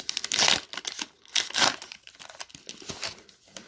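Plastic wrapper of a baseball card pack being torn open and crinkled by hand, in irregular crackling bursts that die down near the end. The wrapper is hard to tear.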